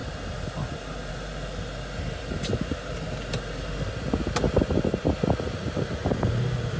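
Steady cabin noise inside a moving Ford Mustang: engine and air-conditioning fan hum as the car drives slowly off. Scattered short clicks and knocks join in during the second half.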